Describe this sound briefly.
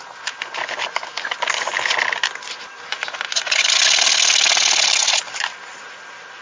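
Small layered wood veneer block being sanded or filed by hand.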